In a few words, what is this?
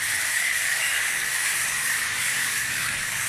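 pressure washer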